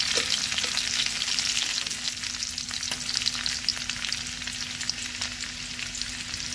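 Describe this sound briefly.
Garlic cloves and green chillies sizzling in hot mustard oil in a kadai, with a metal spatula stirring and scraping them.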